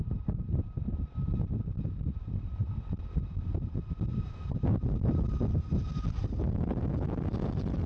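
Boeing 737 jet engines running with a steady high whine, heard through heavy wind buffeting on the microphone. The whine fades out about two-thirds of the way through, and a broader rushing noise takes over.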